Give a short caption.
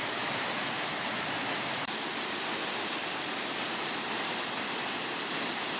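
Water pouring down rocky cascades and over a stone weir, a loud, steady rushing.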